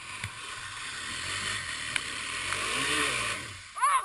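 ATV engine running and revving as the quad drives through mud, swelling up and back down in pitch about three seconds in, with a hiss over it and a couple of sharp knocks.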